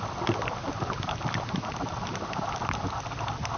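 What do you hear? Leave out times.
Underwater sound picked up by a compact camera sealed in a soft plastic waterproof bag.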